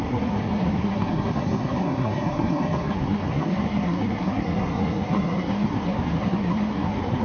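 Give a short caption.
Cummins ISL9 inline-six diesel engine of a 2011 NABI 416.15 (40-SFW) transit bus running steadily, heard from inside the bus, with a deep hum and a faint steady whine and no change in engine speed.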